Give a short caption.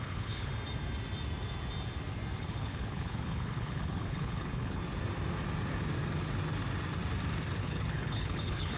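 A steady low outdoor rumble, with the faint high whine of a small RC helicopter's electric motor and rotor coming and going over it.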